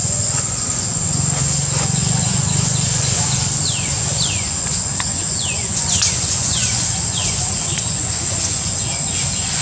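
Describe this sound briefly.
Forest ambience: a steady high-pitched insect drone.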